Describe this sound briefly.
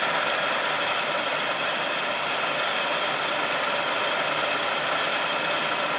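Davenport five-spindle automatic screw machine running while it cuts alloy-steel socket set screws: a steady mechanical din with several held tones.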